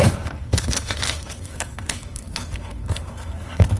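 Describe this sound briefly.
Tyvek housewrap and Tyvek sheathing tape rustling and crinkling in irregular sharp bursts. The tape is pulled off its roll and pressed down over the folded flap around a metal dryer vent.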